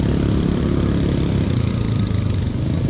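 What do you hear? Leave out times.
Motor vehicle engine running under way, its pitch shifting slowly up and down several times as it speeds up and slows, with road noise.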